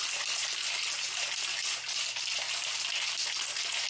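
Ice rattling in a metal cocktail shaker, shaken steadily to mix gin, triple sec, lime and rhubarb syrup: a dense, continuous clatter of many small clicks.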